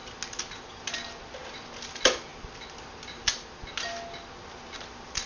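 A dry, dehydrated flaxseed cracker sheet being snapped into pieces by hand, with pieces dropped into a glass bowl: about seven short, crisp cracks and clicks at irregular intervals, the loudest a little before halfway.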